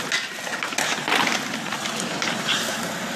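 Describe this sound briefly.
Skateboard wheels rolling on concrete, with several sharp clacks of the board hitting the ground.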